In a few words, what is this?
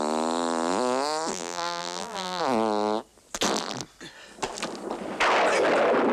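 fart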